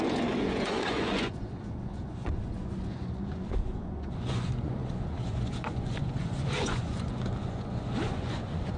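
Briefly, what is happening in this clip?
A duffel bag being handled and packed inside a car.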